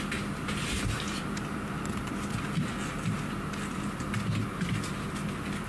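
A Pembroke Welsh corgi puppy and a kitten play-wrestling: faint scuffling and pattering of paws and claws on a foam puzzle mat, with a few soft thumps as they tumble, the loudest about two and a half seconds in and a small cluster about four seconds in.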